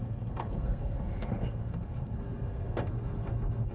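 Boeing 747 freighter rolling down the runway, heard from the flight deck as a steady low rumble. Three sharp knocks come through, the loudest about one and a half seconds in.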